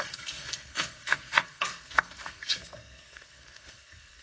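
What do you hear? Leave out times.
A wooden spoon stirring frozen peas, onion and garlic in an enamelled cast-iron casserole.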